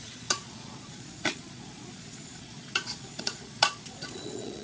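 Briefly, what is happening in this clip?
Metal spatula stirring sliced lemongrass and garlic frying in oil in a steel wok, over a steady low sizzle.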